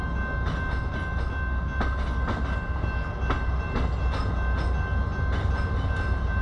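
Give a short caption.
VIA Rail passenger train led by a GE P42DC diesel locomotive passing close by.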